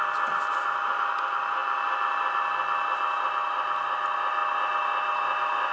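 HO scale model diesel locomotive's sound decoder playing a diesel engine idling through its small speaker: a steady hum and hiss with a faint low throb.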